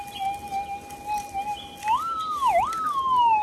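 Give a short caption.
Gold detector's steady threshold hum.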